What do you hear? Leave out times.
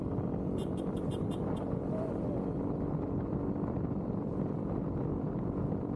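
Motorcycle engine running steadily while riding, with a dense rush of wind on the microphone.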